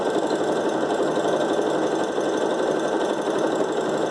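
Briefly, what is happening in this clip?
Brother FS101 computerized sewing machine running steadily at speed, its needle stitching rapidly as it sews a decorative stitch pattern.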